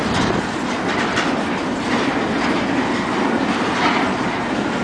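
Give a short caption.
Empty double-stack intermodal well cars rolling past, a steady rumble of steel wheels on rail with repeated clacks over rail joints.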